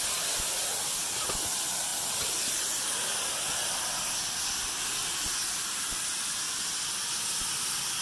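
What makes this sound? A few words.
refrigerant leak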